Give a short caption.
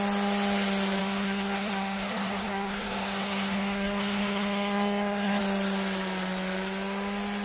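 Corded electric string trimmer running at full speed with a steady whine, its nylon line cutting grass.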